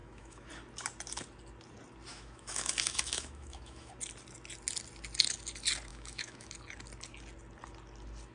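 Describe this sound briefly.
A large husky biting and chewing raw cabbage leaves. It gives irregular crisp crunches with pauses between the bites.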